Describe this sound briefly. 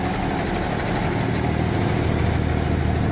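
Finn T330 hydroseeder's engine running steadily.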